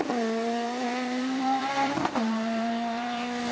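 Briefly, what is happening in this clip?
Small racing car's engine revving hard under acceleration.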